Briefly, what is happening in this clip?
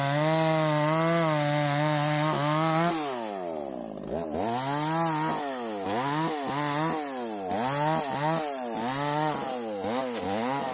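Two-stroke chainsaw cutting through felled sengon logs. It holds at full throttle in the cut.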